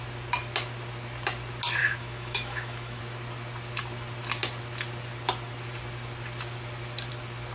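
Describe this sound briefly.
Metal spoon clinking against a bowl of cereal and milk.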